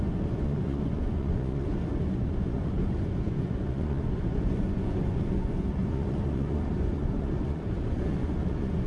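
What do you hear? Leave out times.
Car cruising on a highway: steady tyre and road noise with engine drone, a loud low rumble.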